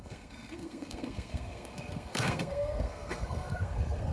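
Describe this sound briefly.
A golf club striking a ball off the tee.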